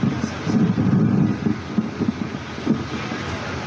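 Wind buffeting the microphone: an uneven low rumble, loudest in the first second and a half, then easing.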